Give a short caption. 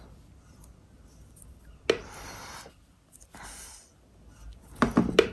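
Handling noises of painting supplies on a table.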